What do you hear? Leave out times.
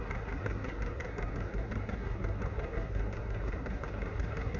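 Antique farm tractor engines running steadily under load while pulling plows.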